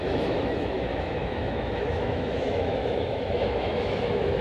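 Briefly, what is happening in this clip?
SEPTA subway-surface trolley car running, heard from inside the car as a steady rumble and rush of rail noise.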